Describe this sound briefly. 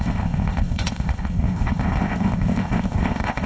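Tank on the move across dirt ground: a steady low rumble of its engine and running gear.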